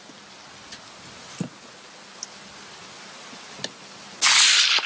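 A suppressed hunting rifle shot about four seconds in: one sudden sharp report that fades over most of a second. A few faint clicks come before it.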